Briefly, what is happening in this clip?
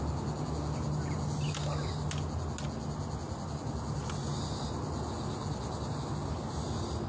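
Outdoor trail ambience.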